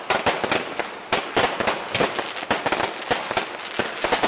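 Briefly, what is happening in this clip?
Professional fireworks display heard at close range from the firing site: a rapid, near-continuous barrage of bangs and crackle.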